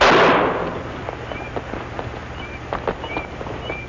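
Starter pistol fired once to start a race: a single sharp crack with a short fading tail, followed by faint scattered taps.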